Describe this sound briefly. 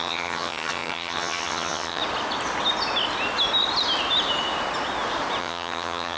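Male common kingfisher giving short, high alarm calls again and again over a steady background hiss.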